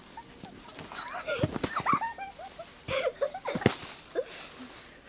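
Boys' short cries and calls as they swing on forest vines, with a few sharp thuds as they drop to the ground, the loudest about two and four seconds in.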